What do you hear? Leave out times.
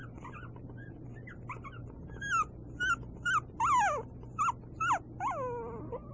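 Young puppies whimpering and squeaking.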